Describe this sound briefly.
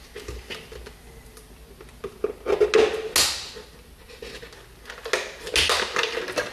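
A utility knife cutting through a thin plastic soda bottle: irregular crackling, clicking and crinkling of the plastic as the blade works through it and the bottle is handled.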